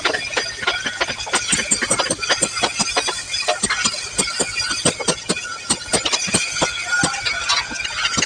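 Rapid, irregular clicking and tapping, several sharp clicks a second.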